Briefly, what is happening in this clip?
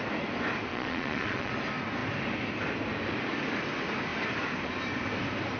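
Double-stack intermodal freight train's well cars rolling past, a steady noise of steel wheels on the rails with some clickety-clack.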